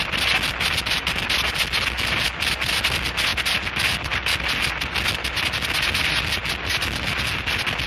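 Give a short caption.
Harsh noise recording: a dense, unbroken wall of distorted static, hissing and crackling over a heavy low rumble.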